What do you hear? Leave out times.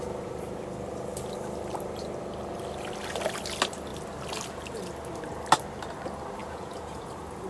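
Landing net worked in the shallow lake water and lifted out, water trickling and dripping from its mesh. It is faint, with a few light clicks.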